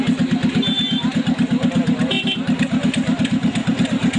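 Small van's engine idling close by, a loud, even, rapid chugging that holds steady throughout.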